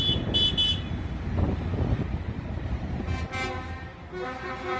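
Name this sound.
vehicle horn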